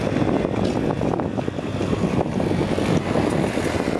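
Wind buffeting the microphone: a loud, steady, fluttering rumble.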